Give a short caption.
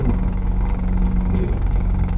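Car engine idling while stopped, a steady low rumble, with faint voices over it.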